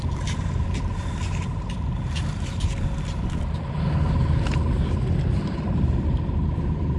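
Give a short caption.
Steady low engine rumble with a thin, steady whine running through it, and scattered light clicks and scrapes.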